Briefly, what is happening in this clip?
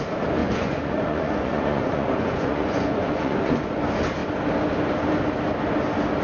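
Volvo B9TL double-decker bus's six-cylinder diesel engine running steadily while cruising, heard from inside the lower deck together with tyre and road noise. There are a few brief clicks of interior rattle.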